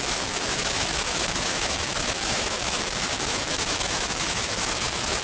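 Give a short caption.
Loud, steady hiss like static or white noise, unchanging throughout, with no other sound on top.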